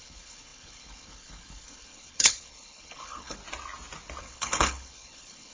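Pencil clacking down onto a plastic set square on a desk, then a second, rattly cluster of clicks from pencils being handled, over a faint steady hiss.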